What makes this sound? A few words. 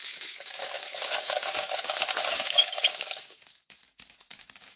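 coins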